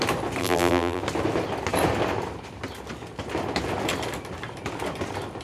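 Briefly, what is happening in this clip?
Fists in hand wraps landing on a heavy punching bag, a fast irregular run of thuds and slaps in flurries with short breaks.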